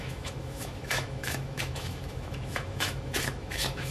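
A tarot deck being shuffled by hand: a dozen or so quick, irregular papery flicks.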